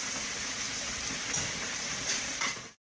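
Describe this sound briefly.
Breaded cod frying in an electric deep fryer at 350 degrees.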